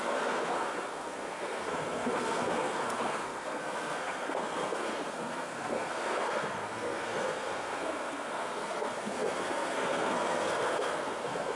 recorded by the sea, near the temple od Poseidon in Sounio, Attica (Athens, Greece) with a ZOOM H5.
airplane, wind, field-recording, morning, sea, water, nature, waves